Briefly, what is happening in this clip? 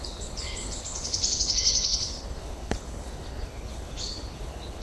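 Mixed forest birdsong from several small birds: many short chirps and whistles.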